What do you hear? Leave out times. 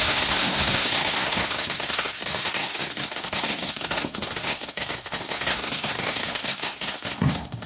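500-gram ground-shower firework fountain spraying sparks.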